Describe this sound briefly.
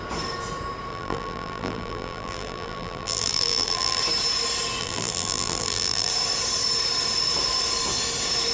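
Train wheels squealing on the rails as a train runs slowly past, several high steady squeal tones over the rumble of the wheels.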